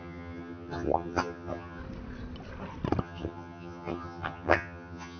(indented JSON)
{
  "title": "Novigrad, Croatia - round hole",
  "date": "2013-07-20 22:35:00",
  "description": "sounds of sea from near the round hole",
  "latitude": "45.31",
  "longitude": "13.56",
  "timezone": "Europe/Zagreb"
}